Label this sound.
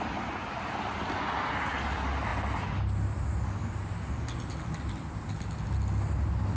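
road traffic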